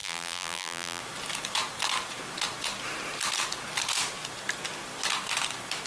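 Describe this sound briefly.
A Rubik's smart cube being turned rapidly by hand during a timed solve: fast runs of sharp plastic clicks and clacks as the layers snap round, broken by short pauses.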